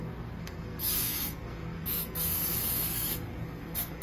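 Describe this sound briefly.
Aerosol can of Ballistol cleaner-lubricant sprayed onto a pistol barrel in several short hissing bursts.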